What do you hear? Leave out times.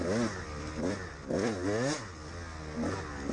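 A KTM 200XC-W's single-cylinder two-stroke engine revving up and down over and over.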